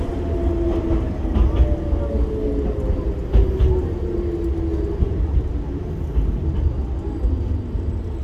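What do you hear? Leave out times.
Enoden 300 Series electric train running, heard from the driver's cab.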